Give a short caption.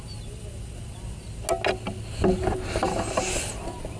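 Riflescope turret being turned by hand to adjust the scope.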